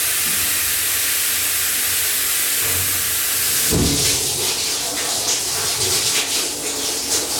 Soundscapes > Indoors
You can hear someone running a bath, that is, filling a bathtub with water. Microphones were placed in the hallway outside the bathroom to capture more ambient sound, and only one microphone was placed directly in the bathroom. This is the Single Track from the Mic that was outside the Bathroom in the floor, to generate more "Room-Tone". However there are the other single tracks and a Mixed-Version although available.
bathroom, running